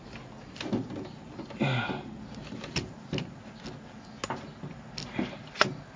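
Scattered knocks and clunks of a plastic rice cooker shell being handled and shifted, with a short scraping squeak about two seconds in.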